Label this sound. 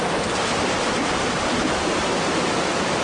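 waterfall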